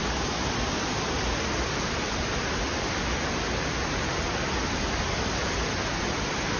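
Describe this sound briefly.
Steady rushing of a tall waterfall plunging into a pool, an even hiss with no separate events.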